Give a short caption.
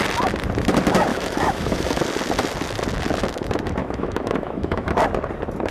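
Many New Year's fireworks going off at once: a dense, continuous crackle of firecrackers and bangs.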